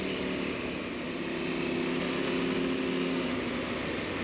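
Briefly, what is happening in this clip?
KTM 790 Rally's parallel-twin engine running under way, under a steady rush of wind noise.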